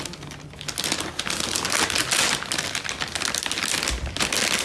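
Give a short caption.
Shiny gift wrapping paper being crinkled and torn open by hand.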